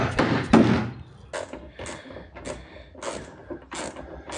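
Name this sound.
hammer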